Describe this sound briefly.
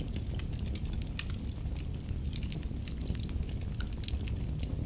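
Wood logs burning in an open fireplace.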